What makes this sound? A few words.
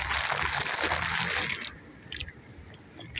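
crunching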